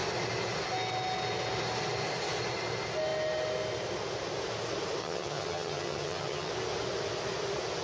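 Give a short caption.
Railway station ambience.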